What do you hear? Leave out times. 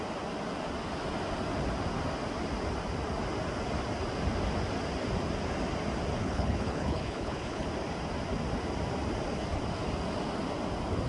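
Sea surf washing onto the shore as a steady rushing noise.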